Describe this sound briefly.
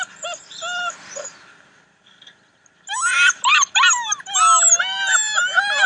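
Several malamute puppies howling and whimpering together, high wavering cries that overlap, played back from a video through a speaker.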